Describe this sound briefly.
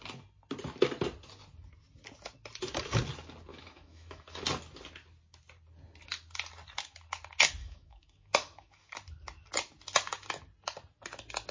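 Adhesive tape being pulled and torn from a small handheld tape dispenser in irregular rips, with crinkling and clicks as the dispenser and package are handled.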